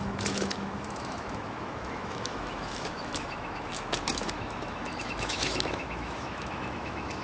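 BMX bike on an asphalt street: tyres scuffing and rolling, with scattered sharp clicks and knocks from the bike as the rider pivots and balances. From about halfway a faint, fast, even ticking runs on.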